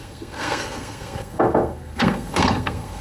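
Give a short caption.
Scattered small knocks and a ringing clink.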